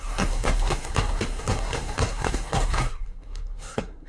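LEGO SPIKE Prime robot's drive motors running with a steady whine and regular clicking about four times a second, stopping about three seconds in. The robot has set off when it shouldn't, triggered by the color sensor reading blue.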